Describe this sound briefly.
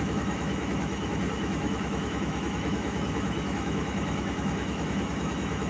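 Indesit front-loading washing machine spinning at low speed, with a steady hum and fast, even pulsing from the motor and drum. The drum is heavily sudsed, and the spin is held back by the excess foam (sudslock).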